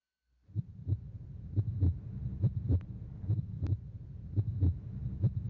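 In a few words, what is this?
thumping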